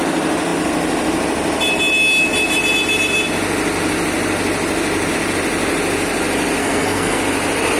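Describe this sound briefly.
Excavator's diesel engine running steadily.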